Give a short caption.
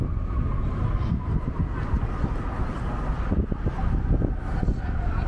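City street ambience: a steady low rumble of road traffic, with a faint steady whine above it.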